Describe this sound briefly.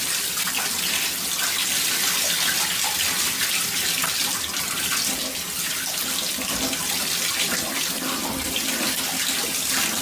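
Water running steadily from a tap, an even rushing stream.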